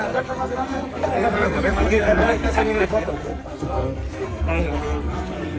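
Many people talking at once in a crowded room: overlapping chatter with no single voice standing out.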